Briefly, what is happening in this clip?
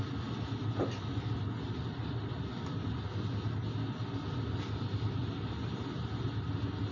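Steady mechanical hum of kitchen equipment running, with a few light clicks and knocks.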